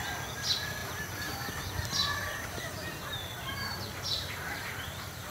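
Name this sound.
rooster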